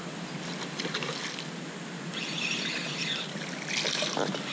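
Small tarpon hooked on a topwater lure and splashing at the water's surface as it is reeled in on a baitcasting reel, with a few sharp splashes about four seconds in.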